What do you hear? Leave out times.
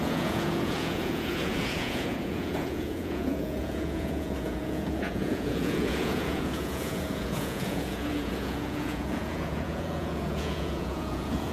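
Heavy machinery running steadily at a scrap yard, its engine pitch wavering slightly, with scattered clanks and rattles of metal.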